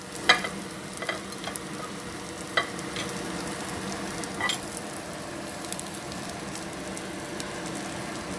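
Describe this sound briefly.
Raw rice with diced bell pepper and onion sizzling as it fries in butter in a stainless steel pot, toasting before the water goes in, while a slotted metal spoon stirs it, with irregular scrapes and clicks of the spoon against the pot.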